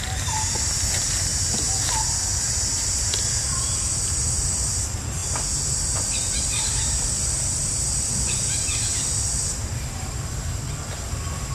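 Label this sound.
insects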